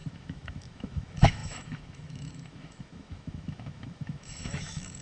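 Handling noise from a spinning rod and reel: irregular low rumbling and light ticks as the rod is held and the reel worked, with one sharp knock about one and a half seconds in.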